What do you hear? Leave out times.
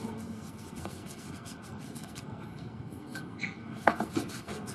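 Paintbrush spreading black paint over a wooden frame: faint scratchy bristle rubbing.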